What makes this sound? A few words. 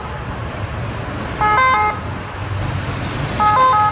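ambulance siren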